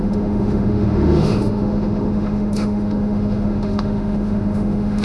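A car's engine idling, heard inside the cabin as a steady low hum that swells briefly about half a second in. A few faint clicks over it.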